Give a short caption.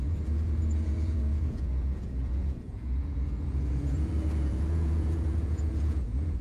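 PistenBully 600 Park snow groomer's diesel engine, heard from inside the cab, running under load as the blade pushes snow.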